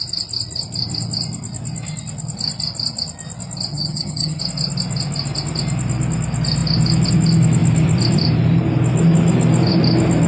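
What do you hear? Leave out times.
Night insects: crickets chirping in repeated trains of rapid pulses over a steady high insect trill.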